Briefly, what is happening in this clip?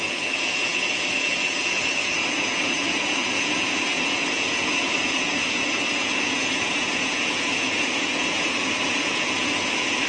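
Horizontal band sawmill running steadily, a continuous high whine over a mechanical hum.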